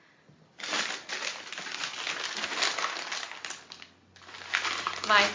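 White paper wrapping crinkling and rustling as an item is pulled out of it by hand. The crinkling starts about half a second in and lasts about three seconds.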